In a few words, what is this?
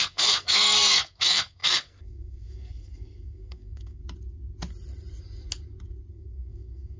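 power drill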